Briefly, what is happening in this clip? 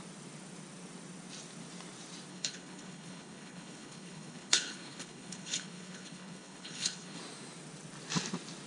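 Scattered light clicks and metallic taps as a removed 6.7 Cummins steel head gasket is handled and turned over by hand, over a faint low steady hum.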